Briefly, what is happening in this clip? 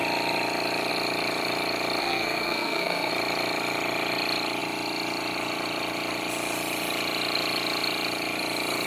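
Small air compressor running steadily, a constant hum with a whine above it, as it pushes air into a hose and pressure gauge, building only about 6 psi.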